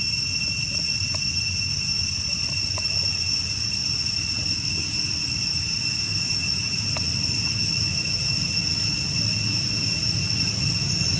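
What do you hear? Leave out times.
Steady, high-pitched drone of forest insects over a low rumble, unchanging throughout.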